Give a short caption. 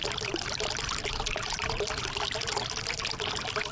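Water trickling and splashing steadily, a dense patter of small drips and clicks.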